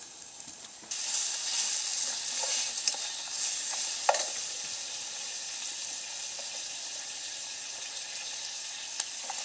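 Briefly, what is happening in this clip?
Wood fire in a small folding box stove (Bushbox LF) crackling.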